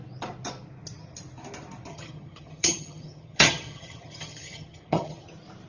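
Small steel pan and metal pan-gripping tongs clinking and clanking as the pan of oil is set on a gas stove burner. There are several sharp metal knocks; the loudest two come about two and a half and three and a half seconds in.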